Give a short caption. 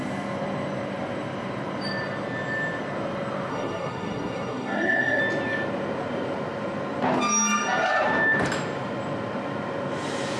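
RhB Allegra ABe 8/12 electric railcar easing up to the freight wagons, its equipment giving a steady hum with a few held tones.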